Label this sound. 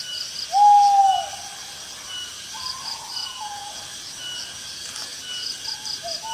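owl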